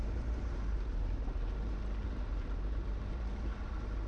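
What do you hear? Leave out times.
SsangYong Actyon Sports 4x4 ute driving over a loose gravel riverbed: steady engine and tyre noise on the stones under heavy wind rumble on the camera's microphone, with a few sharp clicks of stones striking the vehicle.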